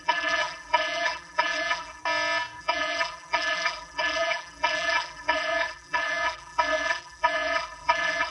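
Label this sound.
alarm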